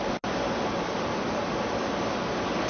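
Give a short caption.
Window air conditioner running with a steady rushing hum.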